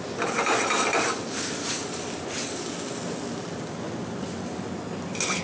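Metal sauté pan of braising romaine and edamame scraped and lifted off a gas range's burner grate, a clatter of metal on metal from about half a second to one and a half seconds in, then steady kitchen background noise; a short metallic clink near the end.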